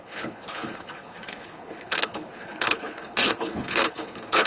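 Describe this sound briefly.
Hand tin snips cutting through window screen mesh, a quick series of sharp crunching snips.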